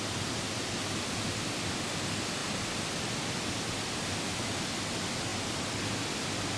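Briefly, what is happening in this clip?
Havasu Falls pouring into its plunge pool: a steady, unbroken rush of falling water.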